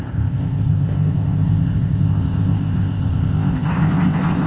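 Toyota Land Cruiser's engine driving through snow: its note drops right at the start, holds low and steady, then rises and grows louder over the last couple of seconds as the driver puts on throttle.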